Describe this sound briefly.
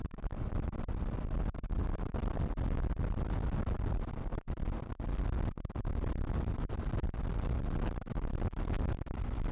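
Loud, steady wind rush on a motorcycle-mounted action camera's microphone at riding speed, with a Honda CBR125R's single-cylinder four-stroke engine running underneath.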